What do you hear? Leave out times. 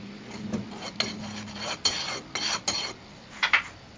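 A metal bar scraped across the rim of a steel molding flask, striking off excess molding sand.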